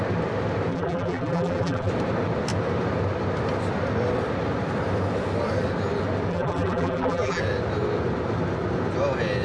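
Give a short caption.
Steady road and engine noise inside a moving car's cabin.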